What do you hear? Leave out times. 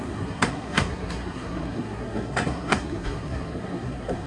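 Koleje Dolnośląskie 45WE electric multiple unit passing close by with a steady rumble.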